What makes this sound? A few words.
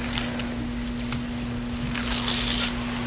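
paper peeling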